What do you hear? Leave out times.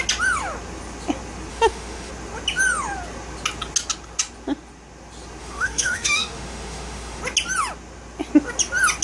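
Indian ringneck parakeet calling: several runs of short squawks and chirps mixed with sliding whistled notes that rise and fall.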